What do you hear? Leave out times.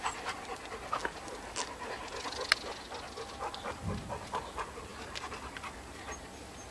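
Dog panting, mixed with a steady patter of small clicks and rustles as the dogs and puppies move about on grass.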